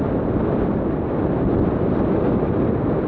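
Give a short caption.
Wind buffeting the camera microphone on a moving recumbent trike, a loud, rough rushing that ebbs and swells.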